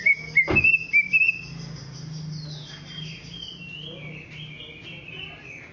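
Male green leafbird (cucak ijo) singing: a quick run of loud, sliding chirped whistles for about two seconds, then a softer, drawn-out warbling of whistled notes. A single sharp click about half a second in.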